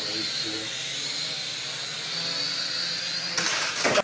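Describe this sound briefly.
Small toy quadcopter's motors and propellers whining with a steady high hiss.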